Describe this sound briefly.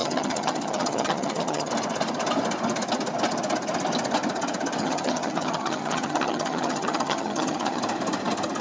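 Early Holt crawler tractor's large open engine running steadily with a fast, even mechanical clatter.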